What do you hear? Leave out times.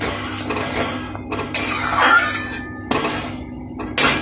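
Spatula scraping and stirring around a kadhai of hot sweetened milk and ghee in repeated strokes.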